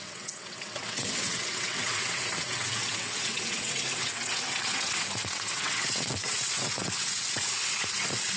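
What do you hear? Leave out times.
Raw chicken pieces tipped into hot oil and onions in a wok.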